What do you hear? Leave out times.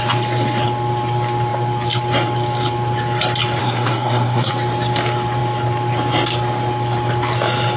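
Close-up eating sounds of a person eating fried dried fish and pancit noodles by hand.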